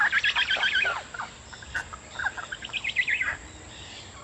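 Jabiru stork chicks giving rapid, chattering begging calls, in two bouts of about a second each.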